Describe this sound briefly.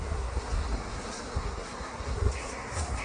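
Honeybees from a freshly hived swarm buzzing around a wooden hive box.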